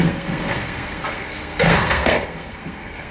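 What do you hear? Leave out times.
Steady machine hum of a commercial kitchen.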